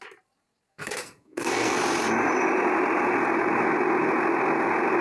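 Electric countertop blender motor running steadily, blending a thick batter of raw cassava, milk, corn and eggs. It starts about one and a half seconds in after a brief clatter and cuts off right at the end.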